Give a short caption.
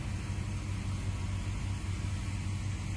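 Steady electrical hum of a 70 kV high-voltage substation: a constant low drone with overtones, under a faint hiss.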